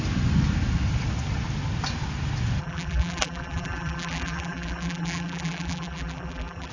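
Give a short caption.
Steady rain falling during a thunderstorm.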